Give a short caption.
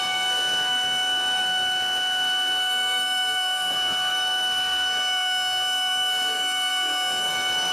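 Small boat's outboard motor running flat out at a steady speed: an unchanging, high-pitched whine.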